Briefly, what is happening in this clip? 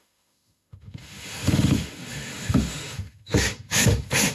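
Cordless drill-driver driving screws into plasterboard.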